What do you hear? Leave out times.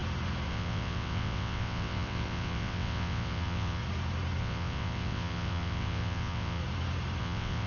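Continental flathead four-cylinder engine of a vintage Clark forklift running steadily.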